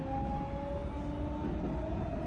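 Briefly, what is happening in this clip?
Electric train's traction motors and inverter whining from inside the cab, several tones gliding upward again and again in steps as the train gathers speed, over a low running rumble.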